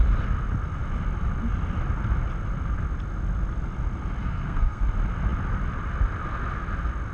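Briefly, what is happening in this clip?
Wind buffeting the microphone in parasail flight, a rumble that swells and eases.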